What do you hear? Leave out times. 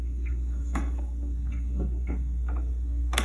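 A cat playing with a feather toy on a rug: scattered light clicks and scuffs from its paws, claws and the toy.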